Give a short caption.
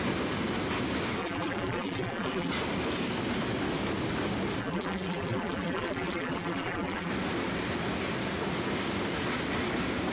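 Freight train of pressurized LPG tank cars rolling past: a steady rumble and clatter of steel wheels on the rails, with no letup.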